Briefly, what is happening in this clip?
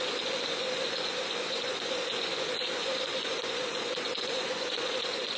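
Underwater sound picked up by a submerged fishing camera: a steady hiss with a steady hum, and scattered sharp clicks and crackles.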